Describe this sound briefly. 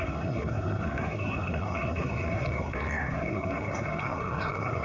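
Wind buffeting the microphone: a steady low rumble of wind noise.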